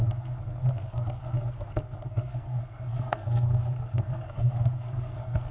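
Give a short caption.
Wind rumbling on a handlebar-mounted camera's microphone while a mountain bike rolls down a dirt trail, with the bike's frame and parts rattling and clicking over the bumps.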